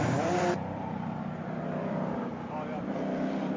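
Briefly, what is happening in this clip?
Rally cars driving past one after another at speed, their engines revving up and falling back through gear changes. It comes in several short clips with abrupt cuts between cars.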